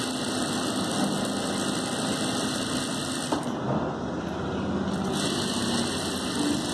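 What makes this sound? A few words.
sewing machine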